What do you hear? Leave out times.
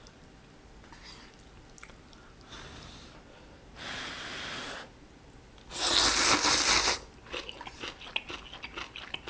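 Ramen noodles and seaweed beef broth slurped from a ladle-spoon.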